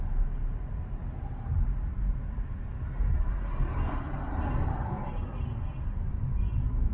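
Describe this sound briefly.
Car driving through city traffic: a steady low rumble of road and engine noise.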